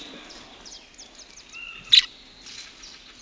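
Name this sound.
woodpecker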